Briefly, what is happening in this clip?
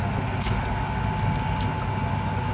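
Pork humba in its soy-and-Coke sauce bubbling in a pot as it simmers: a steady low bubbling with irregular sharp pops.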